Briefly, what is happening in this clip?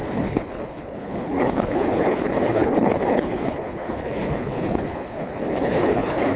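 Skis scraping and hissing over snow through a series of turns, mixed with wind rushing over the helmet-mounted camera's microphone.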